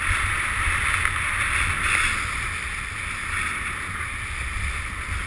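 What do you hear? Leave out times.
Steady rush of wind over the microphone mixed with skis hissing and scraping on groomed snow during a downhill ski run.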